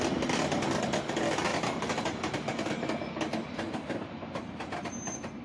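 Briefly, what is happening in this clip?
Class 73 electro-diesel locomotive 73964 running on its diesel engine as it rolls slowly past at close range.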